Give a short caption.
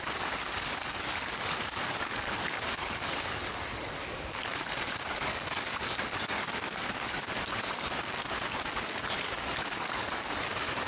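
Steady falling-water noise like rain, dense with small sharp drop ticks.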